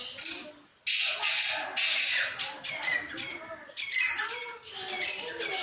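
Bulbul nestlings begging for food at the nest as the parent feeds them: a loud cluster of high, rapid calls from about a second in, then softer repeated calls.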